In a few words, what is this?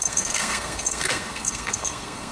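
cat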